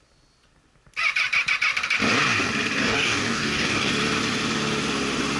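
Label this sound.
motorcycle engine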